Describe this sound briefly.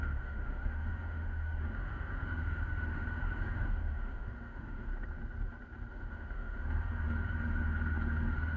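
Motorcycle riding on the road, its engine and road rumble steady.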